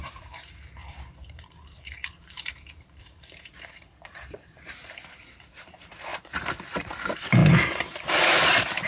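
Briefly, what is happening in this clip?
A person chewing and biting into New York style crust pepperoni pizza close to the microphone.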